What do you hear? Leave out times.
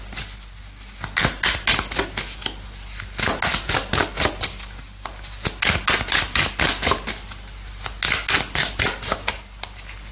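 A tarot deck being shuffled by hand.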